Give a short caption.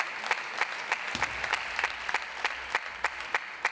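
Audience applauding.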